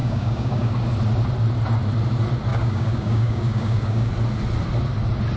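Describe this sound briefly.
Steady low vehicle rumble.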